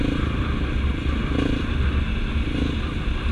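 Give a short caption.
Honda CRF250L's single-cylinder four-stroke engine running while riding at cruising speed, its note easing off and picking up again a few times with the throttle, over steady wind rumble on the onboard microphone.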